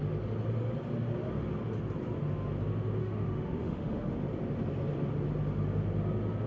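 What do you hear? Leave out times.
Scania K230UB bus with its Scania DC9 230 hp five-cylinder diesel and ZF Ecomat automatic gearbox, heard from inside the cabin while under way.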